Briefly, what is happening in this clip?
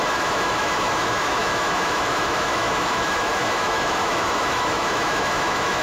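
Jet aircraft in flight: a constant, loud rushing noise with a steady high whine over it, unchanging throughout.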